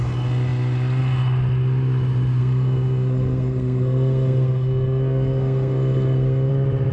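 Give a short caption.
Mountain snowmobile engine, a 2017 Arctic Cat M8 two-stroke, running steadily while towing snow tubes.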